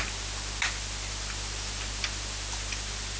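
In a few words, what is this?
keyboard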